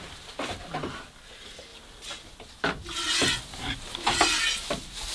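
Goat being hand-milked: milk squirting into a pail in short hissing streams, about two a second, beginning about halfway through. Before that, a few knocks and scrapes on the wooden stall.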